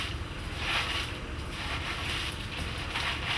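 Bare hands raking and scooping through sandy soil full of tea seeds, giving a series of gritty rustling swishes about once a second, over a steady low rumble of wind on the microphone.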